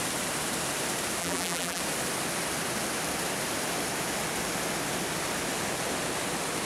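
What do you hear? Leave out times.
Small waterfall rushing over boulders into a pool, heard close up: a steady, loud rush of white water.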